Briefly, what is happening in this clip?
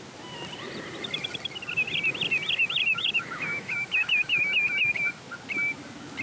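Common snipe calling.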